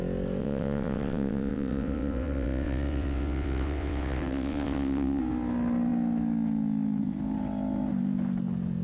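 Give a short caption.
Kawasaki Ninja 400's parallel-twin engine heard from on board, rising in pitch under throttle and falling away as the rider rolls off for the turns, several times over, with a few sudden steps in pitch.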